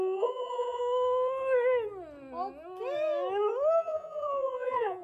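Siberian husky howling. A long held note steps up in pitch about half a second in, then breaks into wavering, rising and falling "talking" howls: the husky's reply to "I love you".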